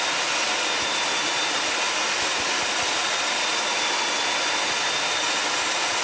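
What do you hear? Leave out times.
Stand-mounted electric diamond core drill running steadily, a high motor whine over grinding as its water-fed bit cuts into a tiled floor.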